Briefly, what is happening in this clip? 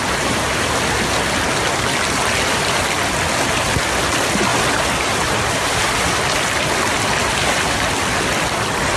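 Floodwater rushing across paved streets: a steady, even rush of water.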